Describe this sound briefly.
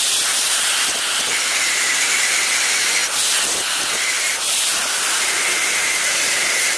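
A few sharp knocks and clinks as a washing-machine motor is handled.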